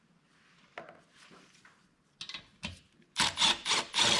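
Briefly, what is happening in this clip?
Milwaukee M12 Fuel cordless ratchet spinning out the 8 mm tappet-cover bolts on a 168F small diesel engine.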